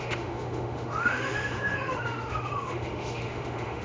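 A single drawn-out, high-pitched cry lasting about two seconds, rising at first and then slowly falling. A brief sharp click comes just before it, shortly after the start.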